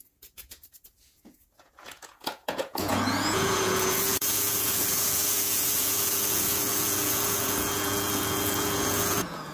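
A vacuum cleaner is switched on about two and a half seconds in, its motor spinning up to a steady whine over loud rushing suction as the nozzle picks up spilled dirt from a rug. It is switched off near the end and winds down. Before it there is light scratching of a brush on a dust filter.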